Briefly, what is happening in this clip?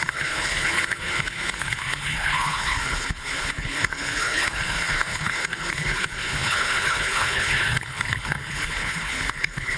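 125cc two-stroke racing kart engine heard on board at speed: its pitch climbs in repeated runs as it accelerates out of the corners, drops sharply each time it lifts for a bend.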